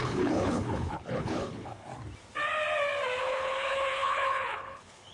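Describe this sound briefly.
A staged cat fight.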